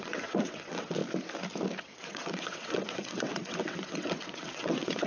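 A wooden spoon stirring flour into boiling water in an aluminium pot, making irregular scrapes and knocks against the pot.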